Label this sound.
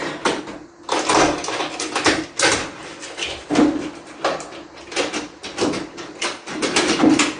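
door lock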